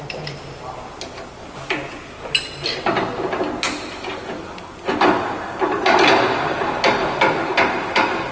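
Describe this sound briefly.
Scattered metallic clicks, taps and knocks from hand-adjusting a 7-inch metal-cutting band saw's bolts and vise.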